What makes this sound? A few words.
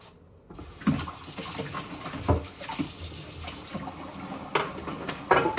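kitchen sink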